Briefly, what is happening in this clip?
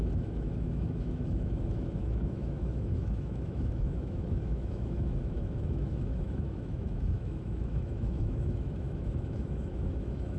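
Steady low road rumble inside a moving car's cabin, tyres and engine together.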